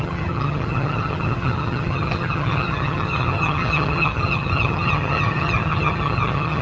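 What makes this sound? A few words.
birds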